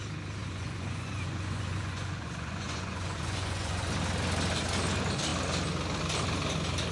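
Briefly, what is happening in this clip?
A motor engine running steadily with a low hum.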